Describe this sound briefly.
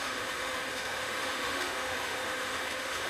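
Claxton Rapier hydraulic bandsaw rig running, a steady mechanical hum from its hydraulic drive.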